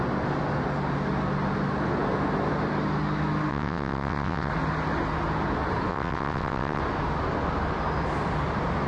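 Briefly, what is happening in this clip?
Steady, even engine rumble of a Boeing 787-9 airliner passing overhead, mixed with road traffic.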